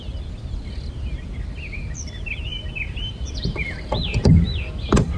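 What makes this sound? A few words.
tap water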